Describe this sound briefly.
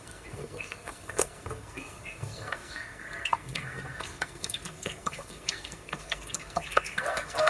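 Chickens clucking close by.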